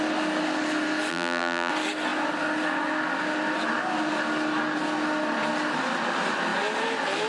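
Several banger-racing cars' engines running hard together as the pack races and jostles, a dense steady engine drone with revs rising and falling in the second half.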